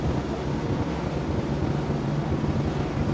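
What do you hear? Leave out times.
Large sawmill band saw running steadily while a timber slab is fed through it on the carriage.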